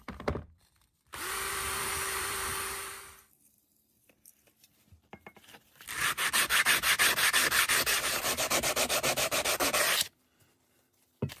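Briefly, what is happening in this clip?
Abrasive sanding on the metal of an old pipe cutter.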